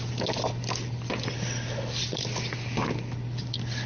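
Short, quiet rustles and taps of comic books being handled and pulled from a cardboard shipping box, about half a dozen scattered through, over a steady low hum.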